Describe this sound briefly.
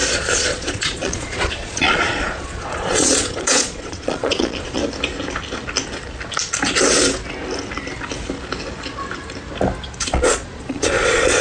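Close-miked eating of spicy noodles: irregular wet chewing and slurping.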